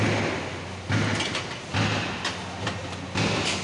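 The metal case of a removed Toyota Aqua hybrid battery pack scraping and knocking on a concrete floor as it is shifted by hand in jerks, about five loud scrapes roughly a second apart, over a steady low hum.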